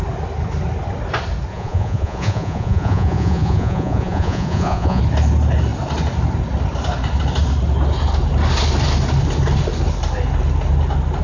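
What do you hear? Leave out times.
Bus stop-request bell.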